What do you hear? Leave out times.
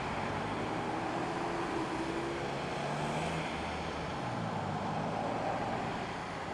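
Airbus A320-family jet airliner engines on the runway.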